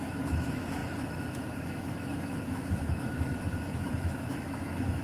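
Steady mechanical background hum, with a few faint soft knocks of handling.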